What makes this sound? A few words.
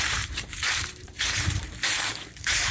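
footsteps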